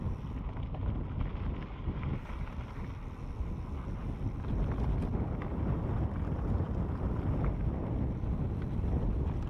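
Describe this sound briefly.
Mountain bike descending a rocky dirt trail: tyres crunching over gravel and loose stones, the bike rattling, and wind rushing over the microphone.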